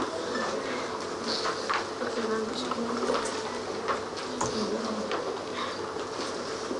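Classroom murmur: many students talking quietly at once, with scattered small clicks and rustles.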